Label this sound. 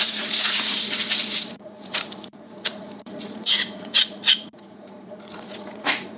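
water tap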